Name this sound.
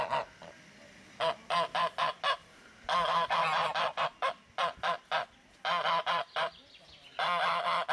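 goose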